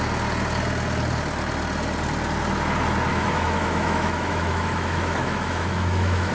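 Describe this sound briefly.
Diesel engine of an XDCY underground scooptram (load-haul-dump loader) running steadily.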